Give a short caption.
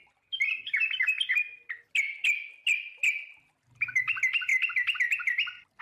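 Yellow-vented bulbul singing vigorously: a long run of short, bubbly, warbling phrases repeated one after another with brief pauses between them.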